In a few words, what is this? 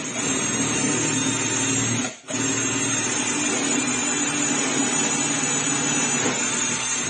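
power tool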